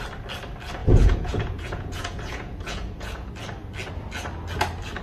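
Ratchet with a 10 mm socket clicking steadily, about three clicks a second, as the battery hold-down bracket nut is tightened. A dull thump about a second in.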